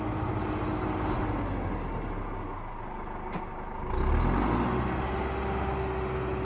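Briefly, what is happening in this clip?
Truck-mounted crane's engine running steadily, its pitch stepping up and down several times as the hydraulic crane is worked to lift the transformer.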